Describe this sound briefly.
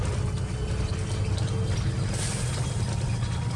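Karosa B961 articulated city bus heard from inside the cabin.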